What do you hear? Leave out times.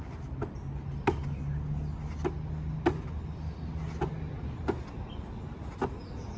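A ball slapping into hands again and again as two people pass it quickly back and forth at close range.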